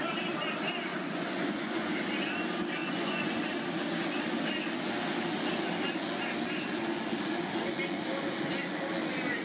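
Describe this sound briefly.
Pack of 250cc four-stroke supercross bikes racing around an indoor stadium track, their engines blending into a steady, echoing din, with voices mixed in throughout.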